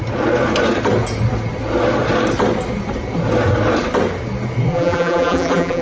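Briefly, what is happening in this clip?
Bizerba A 404 FB automatic slicer running empty: its drive hums under a steady, regular cyclic clatter of the slicing and conveyor mechanism, with light clicks on each cycle.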